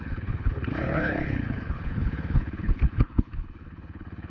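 Honda dirt bike's single-cylinder engine running at low trail speed, its revs rising briefly about a second in. Sharp knocks and clatter from the bike on the rough trail, several close together about three seconds in.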